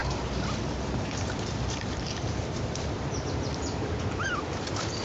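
Young kittens moving about in dry leaves and twigs, with faint scattered rustles and clicks. One short kitten mew, rising and falling, comes about four and a half seconds in.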